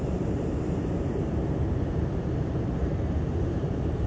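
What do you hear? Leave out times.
Hot air balloon's propane burner firing in one long, steady, loud blast.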